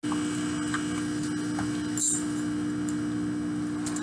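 Steady electrical hum, a constant low tone over faint hiss, with one brief high-pitched clink about two seconds in.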